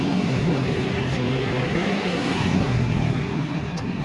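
A motor vehicle engine running with a steady low hum, over general street noise.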